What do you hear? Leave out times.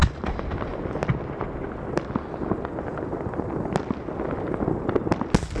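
Aerial fireworks display.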